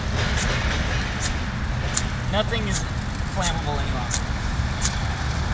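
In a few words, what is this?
fire starter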